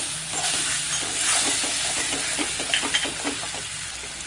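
Spice paste sizzling in oil in a metal kadai on low heat, with a steel spatula stirring and scraping against the pan early on and a few light clicks about three seconds in. The sizzle gets gradually quieter.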